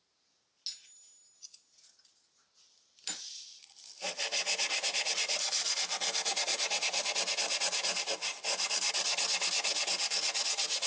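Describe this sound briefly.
Light clicks and rubs as the aluminum grapefruit corer and its wooden handles are handled and taken apart, with a couple of sharp clacks.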